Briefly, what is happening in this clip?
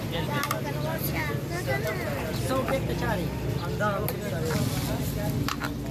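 Busy roadside ambience: several men talking around the stall over a steady low traffic rumble.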